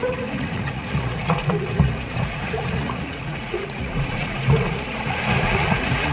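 Sea water lapping against the hull of a small outrigger fishing boat, over a low steady rumble, with a couple of light knocks.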